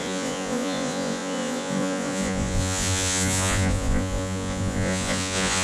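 Wild honeybee colony buzzing inside a hollow tree trunk, a steady even hum. From about halfway, a low rustling noise and a few sharp clicks join in.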